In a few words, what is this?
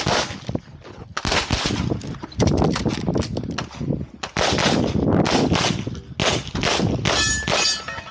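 pistol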